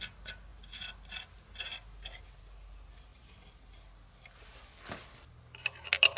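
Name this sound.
nut and spanner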